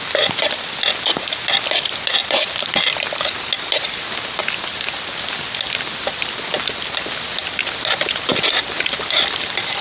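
A metal spoon stirring thick chowder in an aluminium pot, with irregular clinks and scrapes against the pot wall and wet squelching of the soup.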